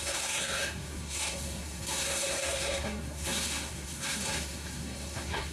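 A flat metal spatula scraping and sliding under a dosa on a hot cast iron tawa in several rough strokes, with light sizzling from the cooking dosa.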